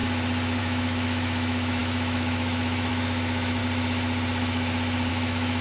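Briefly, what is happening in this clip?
DE10 diesel-hydraulic locomotive's engine running at low power as the locomotive moves slowly, a steady deep drone.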